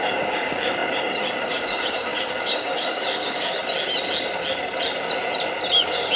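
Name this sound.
bird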